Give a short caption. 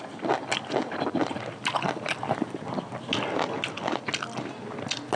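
Close-miked eating by hand of pork curry with rice: chewing and wet lip smacks with many sharp clicks, along with the sticky squelch of fingers mixing rice into the gravy.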